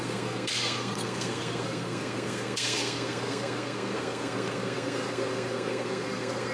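An elephant's trunk strikes a hanging bag of alfalfa twice, about two seconds apart, giving two sharp, crackly slaps. A steady low hum runs underneath.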